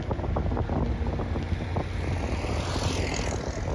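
Steady low rumble of a vehicle driving along a road, with wind noise on the microphone and scattered light knocks and rattles.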